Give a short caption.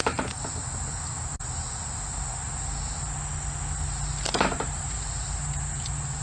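Steady high-pitched insect chorus.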